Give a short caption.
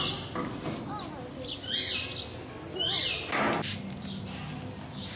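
Small birds chirping, a string of short, quick calls.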